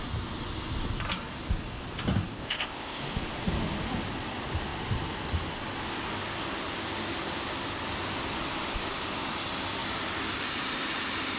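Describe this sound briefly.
Opico grain dryer starting up on its belt-driven electric motor.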